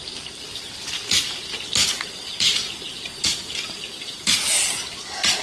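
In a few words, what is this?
water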